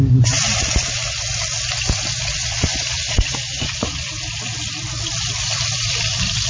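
Minced garlic dropped into hot oil in a wok, starting a loud sizzle about half a second in that holds steady, crackling with scattered pops and one sharp click near the middle.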